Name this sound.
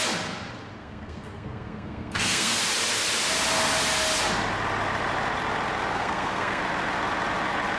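diesel engine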